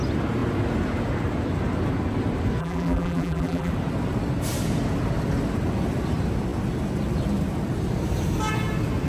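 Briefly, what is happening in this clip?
Steady city street traffic noise.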